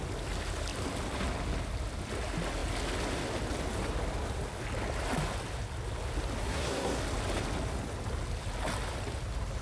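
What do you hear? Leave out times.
Small waves washing against the shore rocks, rising and falling in slow swells, with wind rumbling on the microphone. A few brief sharp clicks stand out.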